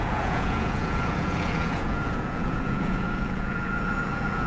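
Emergency vehicle siren holding one steady wail that slowly sags in pitch, over the low rumble of engine and road noise from a vehicle in traffic.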